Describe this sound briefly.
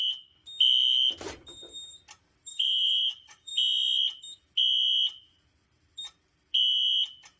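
Wheelock NS fire alarm horn strobe sounding the temporal-three evacuation pattern after a manual pull station was pulled: high-pitched beeps in groups of three, with a pause between groups.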